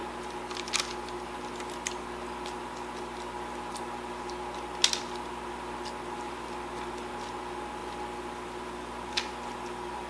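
Steady hum of a kitchen appliance, with a few light clicks and taps as a silicone pastry brush is dipped into a glass measuring cup and dabbed onto biscuit dough. The clearest tap comes about four and a half seconds in.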